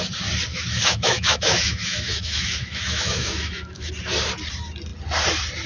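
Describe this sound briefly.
A scouring pad scrubbed by hand over a vehicle's textured black plastic trim and tyre sidewall: quick, uneven scratchy rubbing strokes.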